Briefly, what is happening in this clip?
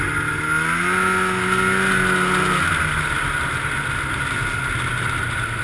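Snowmobile engine running along a trail, with wind noise over a helmet-mounted camera.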